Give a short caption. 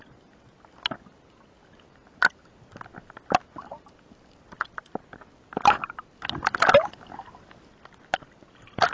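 Underwater sounds: scattered clicks and knocks with short bursts of bubbling.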